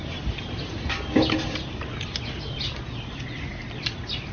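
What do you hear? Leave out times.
Small birds chirping, with many quick short notes and bursts of rapid trilling, over a low steady rumble. A few sharp clicks and knocks come through.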